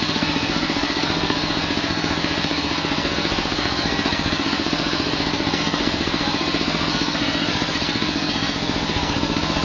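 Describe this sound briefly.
A stationary diesel engine runs at a steady speed, belt-driving a homemade circular sawmill blade that spins freely without cutting while a coconut log is positioned.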